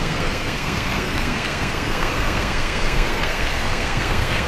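Steady hiss, strongest in the upper-middle range, with a few faint high ticks about two and three and a half seconds in.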